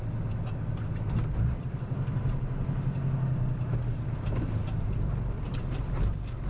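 Truck engine and road noise inside the cab while driving slowly: a steady low drone that shifts in pitch about one and a half seconds in.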